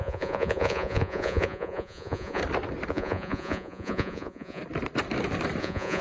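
Loud rustling, rubbing and knocking right at the phone's microphone: handling noise from an arm and hands brushing past and moving the phone.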